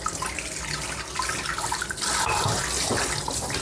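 Water running from a tap into a kitchen sink, with a couple of light knocks about two and a half seconds in.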